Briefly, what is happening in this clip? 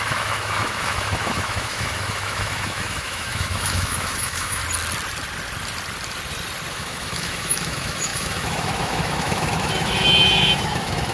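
Honda Click 125i scooter's single-cylinder engine running steadily on the move, with wind and road noise over the microphone.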